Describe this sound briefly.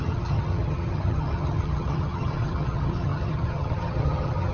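School bus chassis and engine under a locomotive body shell, driving slowly: a steady low engine rumble heard from the cab, with a few sharp knocks and rattles.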